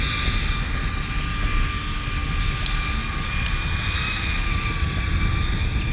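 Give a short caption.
Wind rumbling on the microphone, over a steady, slightly wavering high whine of a motor.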